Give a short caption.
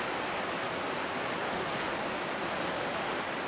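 Fast, muddy river rushing over rapids and boulders: a steady, even roar of white water.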